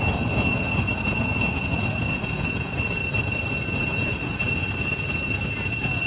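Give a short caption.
Insects droning in a steady high whine that holds one unchanging pitch with a higher overtone, never pausing.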